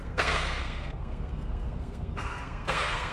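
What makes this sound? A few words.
masking tape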